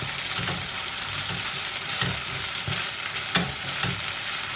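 Boiled potato halves frying in an onion and black-pepper mixture in a pan, a steady sizzle. A wooden spatula stirs them, knocking and scraping against the pan a few times.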